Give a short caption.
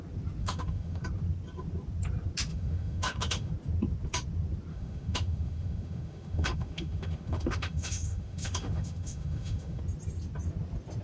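Small metal tool clicking and scraping against the aluminium stand hinge of an Apple LED Cinema Display, in many short, irregular clinks.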